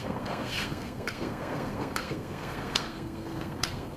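Brass gua sha scraper rubbing in quick strokes over oiled skin, with a sharp click about once a second.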